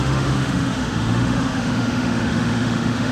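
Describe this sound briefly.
Off-road 4x4's engine running steadily under load as the vehicle is winched up through deep mud.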